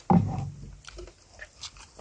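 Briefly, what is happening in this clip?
Close-up eating: a spoon clicking and scraping on a plate and a mouth chewing, as a run of small scattered clicks.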